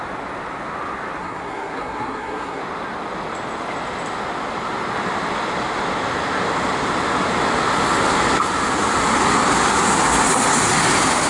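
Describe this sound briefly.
JR Freight EF510 electric locomotive approaching and passing at speed.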